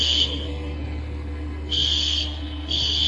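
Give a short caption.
Apartment building fire alarm sounding the temporal-three evacuation pattern: three high beeps in a row.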